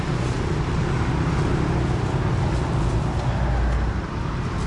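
Steady roadside traffic noise with a motor vehicle engine running close by, a low, even hum under a wash of street noise.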